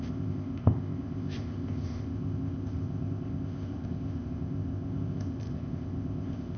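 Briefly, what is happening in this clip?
A steady low machine hum, with scattered light clicks and knocks of a boning knife working along reindeer ribs on a plastic cutting board.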